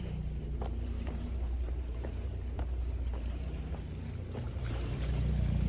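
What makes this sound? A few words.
footsteps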